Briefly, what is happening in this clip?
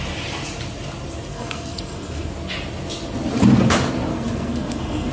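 Handling of fresh cheese curd in a cloth-lined stainless steel tray.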